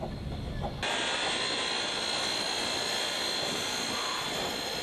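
Steam locomotive 644 chuffing softly at a slow pace, about three puffs a second; about a second in, a loud, steady hiss of escaping steam from the locomotive takes over.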